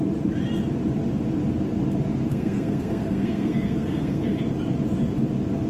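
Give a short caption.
Gas wok-range burner running on high under an empty steel wok, a loud, steady rush of flame, as the new pan is burned in.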